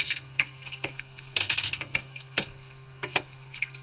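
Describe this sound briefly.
Water splashing and dripping in irregular bursts as a metal mesh strainer is swept through the water in a top-loading washing machine tub and lifted out, skimming off grime loosened by tub cleaner.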